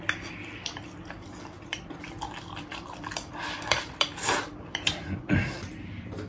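Wooden chopsticks clicking and scraping against a ceramic rice bowl as rice is shoveled into the mouth, in many quick ticks that come thickest in the middle of the stretch.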